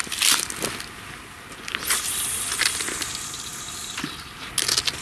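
A small sea bream dropped back into the sea: a short splash about half a second in. A steady hiss follows for a couple of seconds, and a few light clicks come near the end.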